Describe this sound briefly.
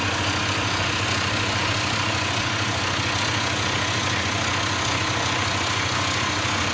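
Soosan SD-1300E crawler drill rig drilling into rock: its diesel engine and the rapid hammering of the drill make a loud, steady din.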